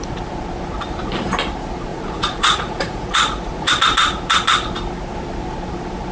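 Hair stacker tapped down repeatedly to even the tips of a bunch of elk hair for a fly's wing: a run of about eight sharp taps over some three seconds, starting about a second in.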